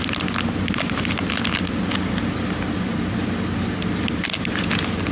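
Plastic chilli-powder packet crinkling as it is squeezed and tapped out over a metal bowl of dry flour, with light rustles of fingers in the powder. Scattered crackles come in the first two seconds, and a sharper crinkle comes about four and a half seconds in.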